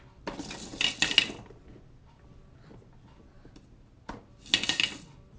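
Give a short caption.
Hard plastic toy pieces being handled by a toddler: a string of sharp knocks and clacks.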